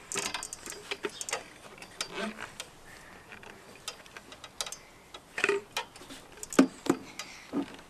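Irregular clicks and knocks from a metal garden swing frame and its fittings as a child climbs and hangs on it.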